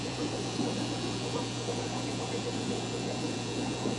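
Steady hum of an aquarium air pump, with the bubbling water noise of the air-driven sponge filters in the tanks.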